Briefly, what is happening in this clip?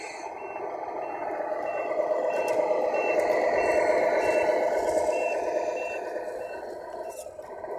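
Tamiya MFC-01 sound unit on a 1/14 RC Scania truck playing its simulated diesel engine sound through the truck's speaker, swelling and fading again.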